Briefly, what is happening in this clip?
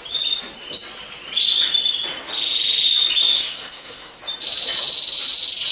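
Domestic canary singing: long phrases of fast trills and rolls, with brief breaks between phrases.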